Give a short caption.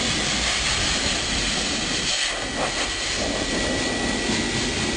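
High-velocity dog blaster dryer running steadily: a loud rush of blown air with a thin, steady high whine.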